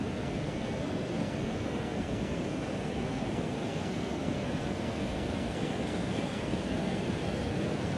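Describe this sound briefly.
Rushing water of a river cascade pouring over stepped rock ledges, a steady hiss of falling water.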